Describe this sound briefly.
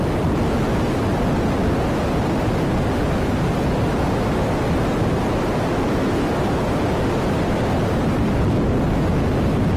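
Loud, steady rush of wind over the camera's microphone from a wingsuit flying at about 105 to 150 km/h.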